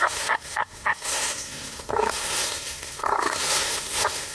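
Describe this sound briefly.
Wild turkey gobbler gobbling repeatedly at close range, a loud rattling call that comes again and again, mixed with short sharp calls and bursts of noise.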